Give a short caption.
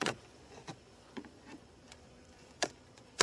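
Honey bees from a weak colony humming faintly and steadily in the open hive, with a dozen or so sharp, irregular knocks and clicks of a metal hive tool prying and loosening the wooden frames.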